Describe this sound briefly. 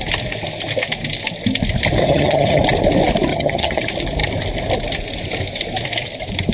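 Scuba diver breathing through a regulator underwater.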